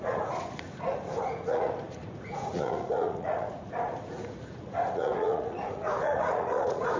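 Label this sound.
dog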